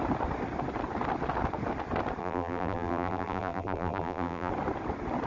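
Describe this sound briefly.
A bus moving at speed, heard from inside: steady engine, road and wind rush with frequent short rattles.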